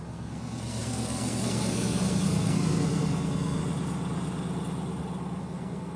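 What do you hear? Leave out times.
A motor vehicle drives past.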